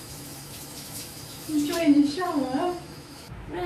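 Handheld shower head spraying water, a steady hiss, with a short high-pitched vocal sound about two seconds in. The water sound cuts off about three and a half seconds in.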